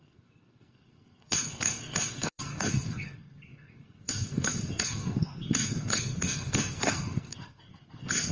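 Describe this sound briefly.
Hammer striking a steel chisel to gouge out the hollow of a bamboo-root mortar.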